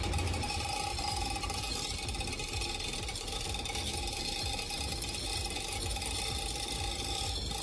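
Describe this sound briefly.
Machinery rattling on an industrial work site: a low hum with a few knocks.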